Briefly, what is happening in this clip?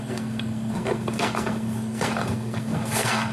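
Cardboard mac & cheese box being handled and pried open by hand, with scattered short taps and rustles of paperboard as the top resists opening. A steady low hum runs underneath.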